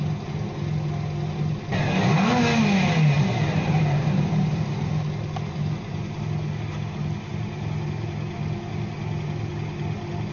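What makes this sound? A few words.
car engine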